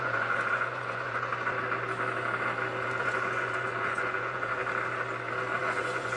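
Milling machine running with its drill bit boring through a soft plastic block, a steady hum with a higher whine over it.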